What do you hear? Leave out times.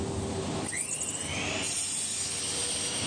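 Machinery of a wood sawdust block production line running with a steady, loud drone.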